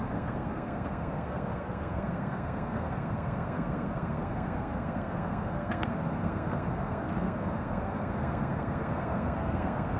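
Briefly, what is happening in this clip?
Steady rush of the Bow River's rapids above Bow Falls, growing gradually louder.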